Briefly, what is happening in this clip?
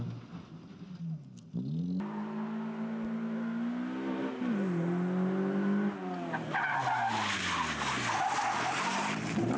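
Club rally cars driving a stage one after another, engines revving hard and falling away again and again through gear changes and lifts, with tyres skidding and squealing in the turns.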